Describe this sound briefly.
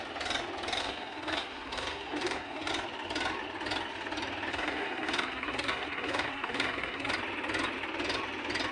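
Mahindra 585 DI tractor's four-cylinder diesel engine running.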